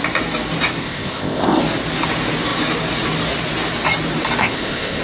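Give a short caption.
Chicken pieces sizzling on a hot stainless-steel tabletop Korean barbecue grill plate, with metal tongs clicking and scraping against the plate a few times as they spread the meat.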